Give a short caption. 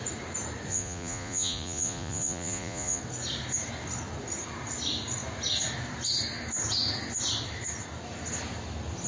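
House sparrow nestlings begging from inside a nest box.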